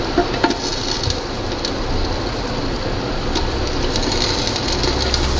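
Raw chicken pieces sizzling as they slide into hot ghee with frying onions, a steady hiss, with a few sharp clicks as pieces and the wooden spoon knock against the pot.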